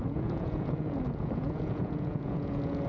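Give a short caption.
Sport bike engine heard from onboard at track speed.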